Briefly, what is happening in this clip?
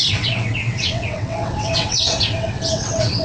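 Songbirds chirping and trilling, with runs of quick evenly repeated call notes. There are a few light clicks.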